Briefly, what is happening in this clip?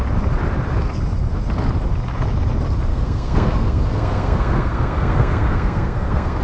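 Wind buffeting the action camera's microphone over the steady rumble of tyres on a dirt trail, as a Trek Slash 9.9 enduro mountain bike descends at speed, with frequent small knocks from the bike and trail.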